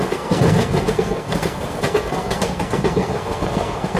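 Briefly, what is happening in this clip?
Track sound of ICF passenger coaches running at speed.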